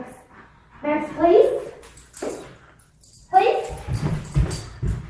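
Footsteps and a large dog's paws thudding on a hardwood floor as the German Shepherd gets up and moves, the thumps coming in a run from about two-thirds of the way through. A couple of short spoken words are heard before that.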